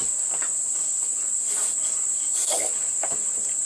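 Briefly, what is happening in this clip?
Steady, high-pitched insect chorus of crickets chirring without a break.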